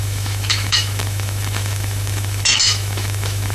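Dishes and cutlery clinking as plates are cleared from a table: two light clinks about half a second in, then a louder clatter of china near the end. A steady low hum runs underneath.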